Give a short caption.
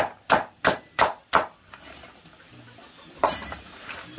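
Large knife chopping down through a pumpkin onto a wooden board, cutting it into slices.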